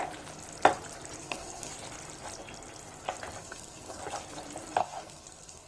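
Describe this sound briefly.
Oxtail stew simmering in a nonstick frying pan while a cooking spoon stirs it: scattered knocks and scrapes of the spoon against the pan over a soft sizzle of the sauce.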